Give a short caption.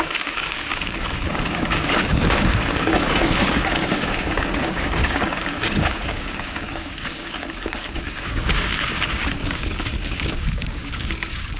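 Mountain bike riding down a dirt forest trail: tyres rolling and crunching over dirt, roots and stones, with many short rattles and knocks from the bike and a constant low rumble.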